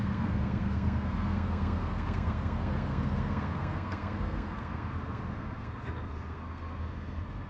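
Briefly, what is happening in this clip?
A motor vehicle engine running with a steady low hum that slowly fades, over general city street noise.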